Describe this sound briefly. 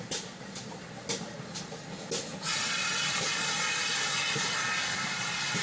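Steam locomotive 7822, a GWR Manor class 4-6-0, working slowly toward the crossing.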